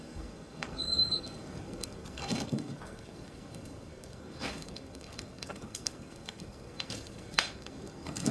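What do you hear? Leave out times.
Wood fire crackling in the open firebox of a maple syrup evaporator, with scattered sharp pops and a few louder knocks of split firewood being handled.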